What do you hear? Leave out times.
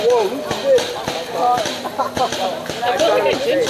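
Indistinct, muffled voices of several people talking, with many short clicks and knocks mixed in.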